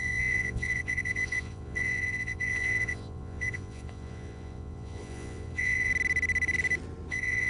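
Metal detector's target tone: one steady high beep that comes and goes as the coil sweeps, sometimes held for a second or more and sometimes breaking into rapid chattering pulses, with a pause of about two seconds midway. The signal is a mid-tone target response.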